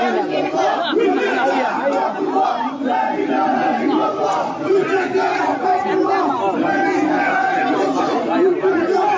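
Large crowd of many voices shouting and chanting together, loud and unbroken.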